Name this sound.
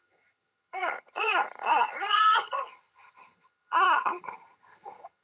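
baby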